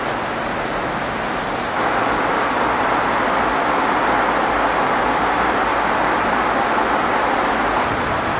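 Steady rushing road and tyre noise of a car driving through a tunnel, with no engine note standing out; it steps up louder about one and a half seconds in.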